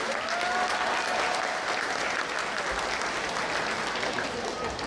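Audience applauding, with the clapping thinning out toward the end. One voice gives a long held cheer through the first couple of seconds.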